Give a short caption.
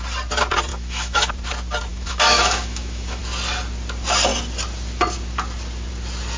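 Felt-tip marker scratching along a steel truck frame rail in short, irregular strokes, with light clicks of a metal straightedge against the rail, as the sections to be cut out are cross-hatched.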